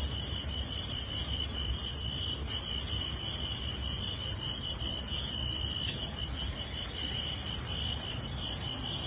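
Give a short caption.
Night chorus of crickets and other insects.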